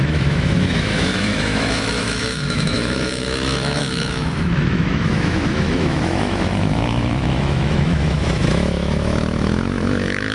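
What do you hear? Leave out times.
Motocross dirt bike engines revving up and down as the bikes are ridden hard around a dirt track, pitch rising and falling with the throttle and gear changes.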